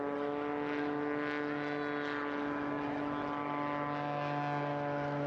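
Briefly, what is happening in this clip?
Aerobatic biplane's piston engine and propeller droning overhead, one steady pitched drone whose pitch wavers slowly down and up as the plane manoeuvres.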